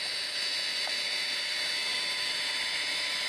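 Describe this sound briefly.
Steady hiss with a faint high-pitched whine and a thin hum, the self-noise of a night-vision camcorder recording in a quiet night.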